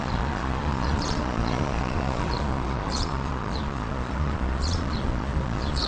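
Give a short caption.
City street traffic.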